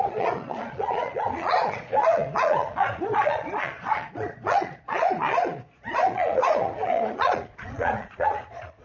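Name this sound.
dog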